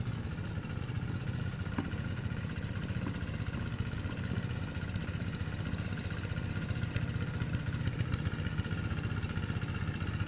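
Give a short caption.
Engine of a two-wheel hand tractor running steadily under load as it ploughs the field.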